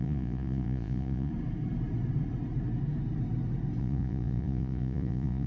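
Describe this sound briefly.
Firefighting helicopter with a bucket slung below, flying overhead: a steady low rumble of rotor and engine.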